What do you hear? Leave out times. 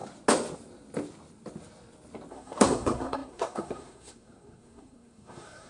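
Several short knocks and clicks.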